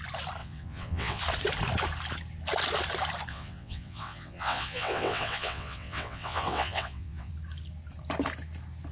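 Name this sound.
water splashing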